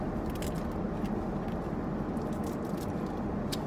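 Steady low hum of a car cabin, with a few soft clicks and crackles from fried-chicken takeout being handled and eaten.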